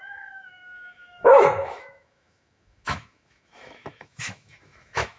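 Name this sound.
dog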